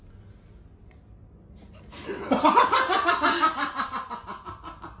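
A person laughing in quick repeated bursts, starting about two seconds in after a quiet stretch.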